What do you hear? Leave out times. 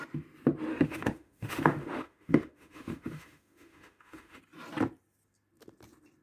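Cardboard mailer envelope torn open by hand.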